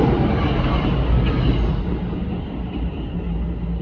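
NJ Transit commuter train rolling past, its wheels rumbling on the rails under a low hum. The sound is loudest at the start and fades steadily as the cars move away.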